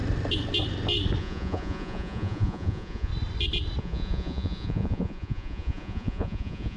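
Motorcycle on the move: a steady low rumble of engine, tyres and wind, with short horn toots about half a second and half a second in, and another around three and a half seconds in.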